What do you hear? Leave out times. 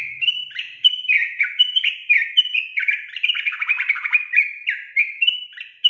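Yellow-vented bulbul singing a long run of short, quick chattering notes.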